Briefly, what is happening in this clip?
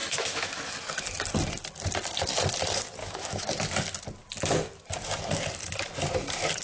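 Plastic shrink-wrap crinkling and a cardboard trading-card box being torn open by hand, with irregular crackling and tearing.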